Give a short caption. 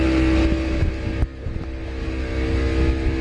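Small motorboat's engine running steadily under way, its pitch drifting slightly, with water rushing and splashing along the hull.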